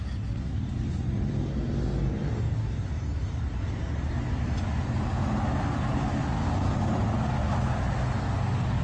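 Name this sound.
traffic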